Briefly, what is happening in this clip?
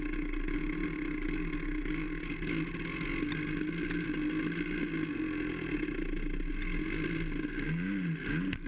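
Enduro motorcycle engine running under steady throttle while riding.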